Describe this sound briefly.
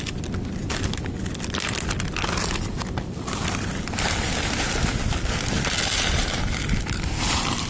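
Clear plastic zip-top bag of dry cat food crinkling as it is handled.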